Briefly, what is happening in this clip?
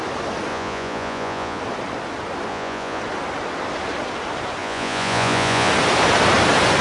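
Ocean surf.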